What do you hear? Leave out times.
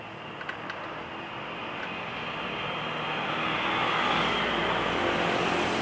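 Street traffic, with a motor vehicle passing close by.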